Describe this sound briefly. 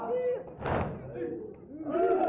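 A group of men chanting a noha in unison, holding a long line.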